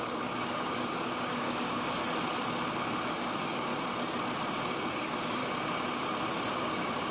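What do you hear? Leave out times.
Fire engine idling, a steady engine hum with a few constant tones.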